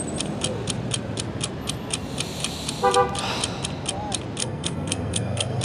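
Steady, even ticking like a clock, about four ticks a second, over low traffic noise. A short car horn toot sounds about two and a half seconds in.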